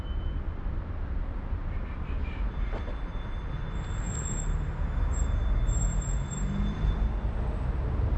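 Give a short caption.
City street traffic: a steady low rumble of passing vehicles.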